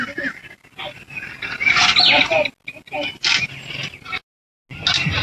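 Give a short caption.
Dry straw and cow dung being gathered by hand from the ground and dropped into a steel basin.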